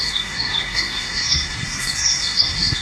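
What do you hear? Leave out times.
Songbirds singing: a rapid, steady run of repeated high chirps.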